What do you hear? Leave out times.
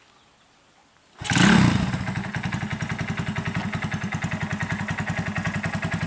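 A Honda underbone motorcycle's single-cylinder four-stroke engine kick-started.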